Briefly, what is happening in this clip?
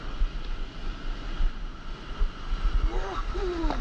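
Breaking whitewater surf rushing around a stand-up paddleboard, heard close on an action camera with wind on the microphone.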